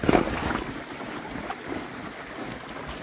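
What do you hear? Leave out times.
Wind buffeting the microphone as a steady rushing noise.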